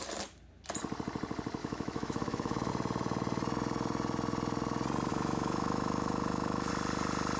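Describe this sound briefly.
Massey Ferguson 190A engine being spun over steadily with its spark plug out and grounded on the cylinder for a spark test.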